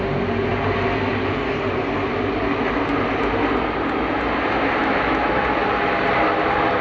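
The field of NASCAR stock cars' V8 engines running together as the pack circles behind the pace car, a loud, steady drone of many engines at once with several wavering pitches.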